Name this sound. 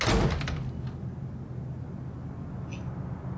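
door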